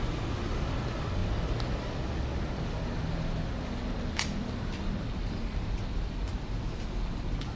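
Steady low rumble of street background noise on the microphone while walking, with a few faint short clicks.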